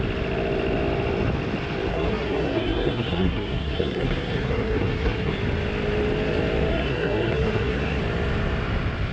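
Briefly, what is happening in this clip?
Motorcycle riding in city traffic: its engine running steadily, with the engines of surrounding scooters, autorickshaws and cars.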